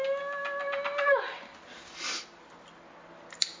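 Baby vocalizing: one long, high, held note that falls in pitch as it ends, after about a second and a half, followed by a soft breathy sound.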